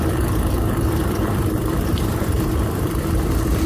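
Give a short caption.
A vehicle driving slowly.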